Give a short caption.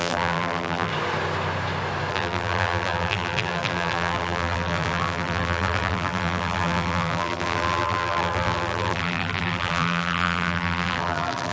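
Engines of restored WWII-era military vehicles running and driving, a steady low engine note that changes with each vehicle.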